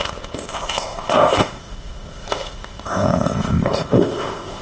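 A Xiaomi Redmi Note 10 Pro smartphone being lowered carefully into its cardboard retail box: a sharp tap about one and a half seconds in as it meets the box, a second lighter click right after, then soft rubbing and a couple of small knocks as it settles and the hands let go.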